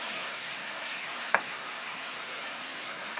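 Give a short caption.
Chicken pieces in tomato broth sizzling steadily in a double-sided frying pan, stirred with a wooden spoon that knocks lightly against the pan a few times.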